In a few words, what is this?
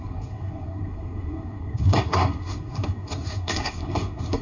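espresso machine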